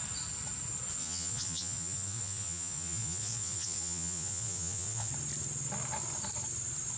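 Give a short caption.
Outdoor background: a steady low rumble and a constant high-pitched whine, with scattered faint clicks and rustles.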